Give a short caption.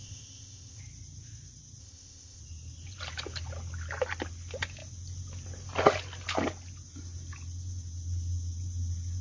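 Muddy water sloshing and squelching as a hand gropes down a flooded mud crab burrow among mangrove roots. It comes in scattered short splashes.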